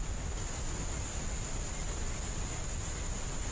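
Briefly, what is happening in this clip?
Outdoor ambience: a steady high-pitched drone of insects over a low wind rumble.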